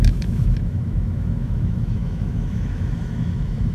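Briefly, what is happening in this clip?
A car heard from inside the cabin.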